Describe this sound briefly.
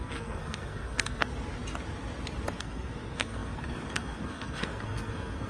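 Scattered light clicks and crinkles of a foil bag and cardboard box being handled, over a steady low rumble.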